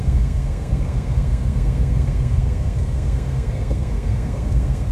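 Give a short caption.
Steady low rumble of a car being driven, engine and tyre noise heard from inside the cabin.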